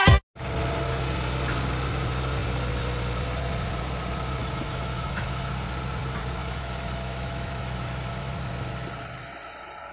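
Hitachi hydraulic excavator's diesel engine running steadily as the machine tracks away, the sound fading near the end.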